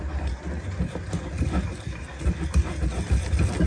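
Wire whisk beating thick batter in a glass bowl: a quick, uneven run of faint taps and wet stirring.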